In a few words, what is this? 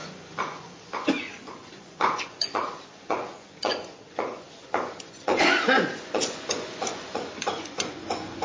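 spoon on plate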